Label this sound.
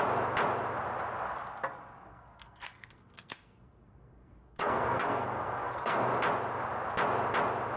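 pistol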